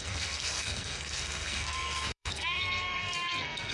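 Sheep of a grazing flock bleating: a few high, held calls, the longest and loudest about two-thirds of the way in. The sound cuts out completely for a split second just before that call. A faint rustling runs underneath.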